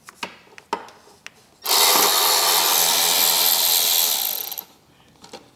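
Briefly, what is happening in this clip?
Cordless ratchet with an 11 mm socket spinning a speaker-pod bolt out of a motorcycle fairing.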